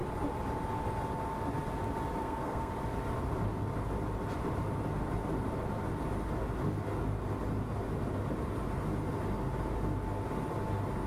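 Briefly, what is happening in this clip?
Keisei 3400 series electric train running, heard from on board: steady rolling rumble with a traction-motor whine that climbs slowly in pitch as the train gains speed, and occasional clicks from the wheels.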